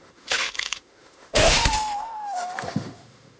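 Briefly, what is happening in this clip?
A person being knocked down onto a carpeted floor.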